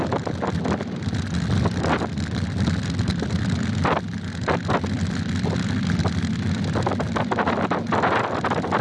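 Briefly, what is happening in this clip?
Wind buffeting the microphone of a bike-mounted iPhone while a mountain bike rides a rough dirt road, with a constant rumble and many quick knocks and rattles as the bike and mount jolt over the ruts.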